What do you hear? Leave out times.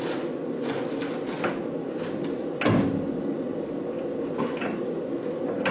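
Tie rod end and steering parts being handled and fitted by hand behind a Land Rover Defender's front hub: small metal clicks and scrapes.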